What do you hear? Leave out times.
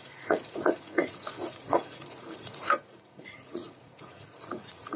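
Spatula stirring thick korma gravy in a nonstick pot, with a string of soft knocks and scrapes against the pot's sides and bottom.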